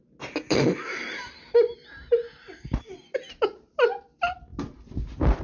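A person laughing in short, repeated bursts, starting with a breathy outburst about half a second in.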